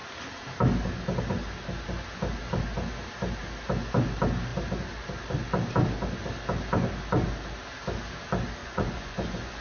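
Paintbrush dabbing paint onto the wooden cupboard: irregular knocks, two or three a second, over a low rumble, starting about half a second in and stopping shortly before the end.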